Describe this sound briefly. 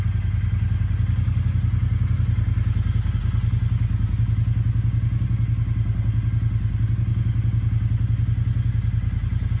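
Triumph Bonneville T100's 900 cc parallel-twin engine running through an Arrow Pro Racing slip-on exhaust with a warm note.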